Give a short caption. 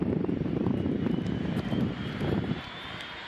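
A Boeing 757-200F freighter's twin jet engines spool up to take-off thrust: a whine rises in pitch.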